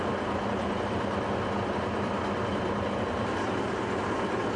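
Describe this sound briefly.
Heavy military vehicle's diesel engine running steadily, heard up close as a dense, even rumble.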